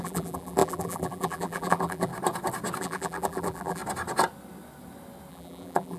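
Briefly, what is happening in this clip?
A 50p coin scraping the latex coating off a paper scratchcard in rapid back-and-forth strokes.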